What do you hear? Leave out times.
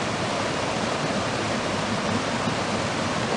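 Small waterfall spilling over stepped rock ledges into a creek.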